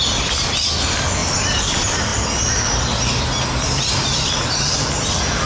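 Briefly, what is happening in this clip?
Birds chirping and calling over a steady low hum of city background.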